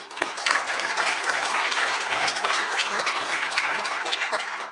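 Audience applauding: many hands clapping, building within the first half second, holding steady, then dying away near the end.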